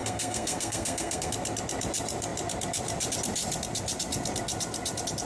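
Diesel locomotive idling while it is turned on a turntable, with a fast, even pulsing about eight times a second over a steady low hum.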